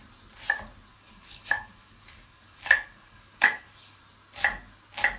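Chef's knife chopping an onion on a wooden chopping board: about eight sharp knocks of the blade hitting the board at an irregular, unhurried pace.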